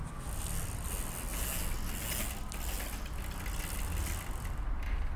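A fabric Roman blind being drawn up by its pull cord: the cord and cloth give a steady rustling hiss for about five seconds, with a couple of light clicks. A low rumble runs underneath.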